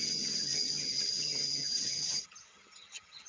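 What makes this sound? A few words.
insects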